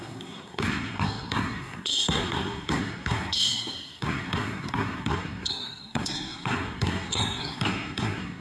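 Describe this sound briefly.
A basketball bouncing on a hardwood gym floor during play, with repeated short high sneaker squeaks as players cut and plant their feet.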